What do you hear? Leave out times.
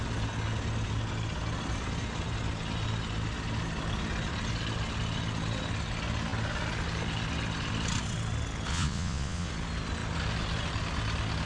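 Boat engines idling steadily, a low hum under a wash of noise.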